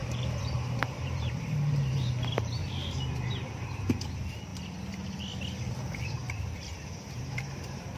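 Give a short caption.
Outdoor rural ambience: scattered short bird chirps over a steady low hum, with a few faint clicks.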